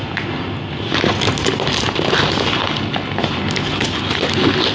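Plastic courier mailer bag crinkling as it is handled and turned over: a run of small, irregular crackles.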